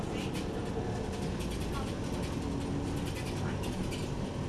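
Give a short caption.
Interior of a 2012 NABI 416.15 transit bus.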